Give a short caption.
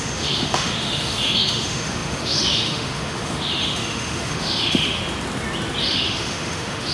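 Woodland songbirds chirping.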